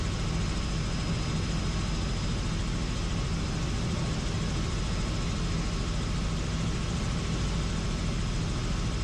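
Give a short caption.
Helicopter running steadily in flight: a loud, unbroken drone of engine and rotor, with a faint steady high whine above it.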